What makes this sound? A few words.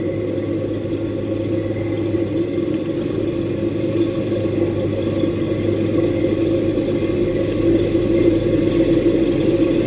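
vehicle engine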